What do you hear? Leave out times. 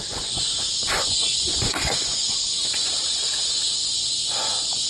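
Cicada buzzing loudly and steadily, a continuous high drone.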